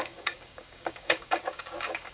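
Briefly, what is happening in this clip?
Irregular small clicks, taps and scrapes of hands handling stripped wire leads and poking them into the slots of a plug-in power meter's outlet.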